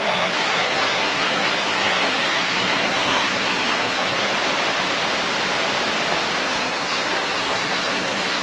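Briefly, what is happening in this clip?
A stream rushing over rocks and small cascades: a steady, even rush of water.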